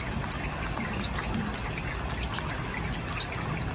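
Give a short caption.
Light rain falling steadily, with many small scattered drips of water.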